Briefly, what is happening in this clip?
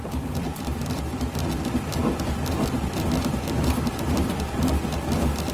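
DeMarini composite baseball bat being turned by hand between the rollers of a bat rolling machine, giving a dense, even crackling like rain over a low steady hum. This is the crackle of the bat's composite barrel being broken in under roller pressure.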